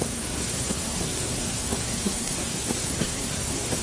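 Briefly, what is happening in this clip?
Steady electrical hum and hiss on the recording, with frequent faint clicks; no sound from the field stands out.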